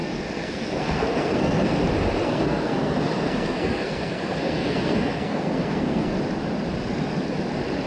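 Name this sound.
waves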